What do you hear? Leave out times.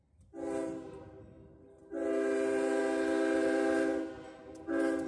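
A CSX diesel locomotive's multi-note air horn sounding four blasts.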